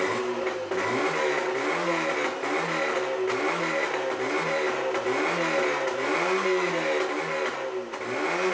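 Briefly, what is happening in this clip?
Volkswagen Golf Mk3 GTI engine on its stock exhaust, heard at the tailpipe, revved in repeated quick blips.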